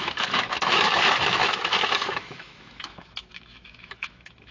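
Loud crinkling and rustling of paper food packaging while a hand rummages through it for about two and a half seconds, then scattered lighter crackles and clicks as a small plastic sauce container is handled.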